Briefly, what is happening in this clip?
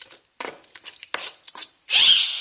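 A spoon stirring thick batter in a plastic bowl.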